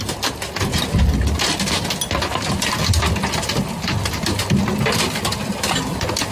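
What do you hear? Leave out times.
Large hailstones clattering irregularly on an aluminium boat's tread-plate deck and fittings, with gusts of wind rumbling on the microphone.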